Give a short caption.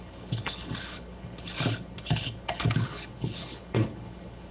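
Metal disher scraping cake batter off the sides of a stainless steel mixing bowl, in runs of short scrapes with pauses between.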